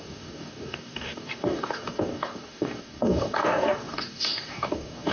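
Light clicks, taps and rustles of small doll accessories being handled and put into a doll's handbag, busier in the second half.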